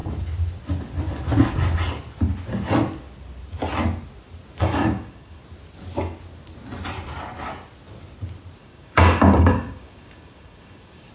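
Kitchen knife slicing raw beef on a wooden cutting board: a series of sawing strokes about a second apart, then softer handling of the slices, and a louder knock about nine seconds in.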